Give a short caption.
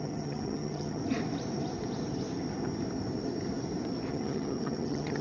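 Outdoor ambience: a steady, high-pitched insect drone over a low, even background rumble.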